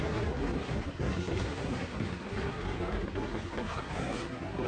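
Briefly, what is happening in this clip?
Canadian Pacific freight cars rolling past close by: steady wheel-on-rail noise with rhythmic clicking as the wheels pass over rail joints.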